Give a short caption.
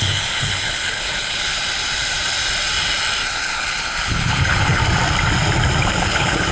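Underwater sound picked up by a submerged camera: a muffled, steady water noise with faint steady high tones.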